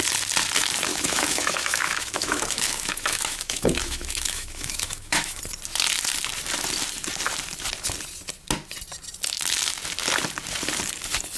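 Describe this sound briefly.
Soft, crispy chalk blocks ('freshies') coated in neon powder being squeezed and crushed by hand, crumbling in bursts of crisp crunches with powdery crumbles between them.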